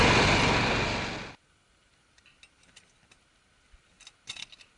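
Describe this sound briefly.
Small engine of a tracked snow vehicle running steadily under way, heard from the sled it tows, with rumbling and scraping over the snow.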